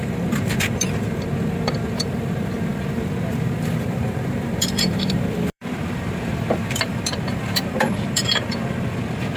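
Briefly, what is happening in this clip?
A ring spanner and other metal parts clinking against an engine's belt pulley as the pulley is worked on, in scattered sharp clicks over a steady low hum.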